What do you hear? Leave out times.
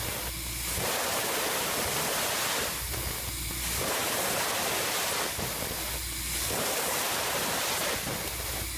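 Automated laser cutting machine cutting sheet steel.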